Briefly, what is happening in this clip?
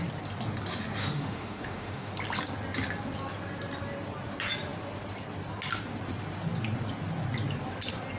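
Water sloshing and dripping in a stainless steel bowl as a hand swishes and rubs raw liver pieces to wash them, with scattered sharp plinks and drips. A faint steady high-pitched whine runs underneath.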